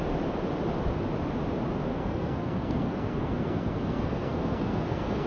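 Steady rush of surf breaking on the beach, mixed with wind buffeting the microphone.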